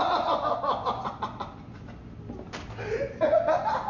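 Boys laughing in two stretches, with one short knock about two and a half seconds in.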